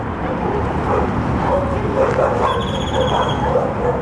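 A dog vocalizing in short, repeated calls, with a high, thin tone held for about a second midway through.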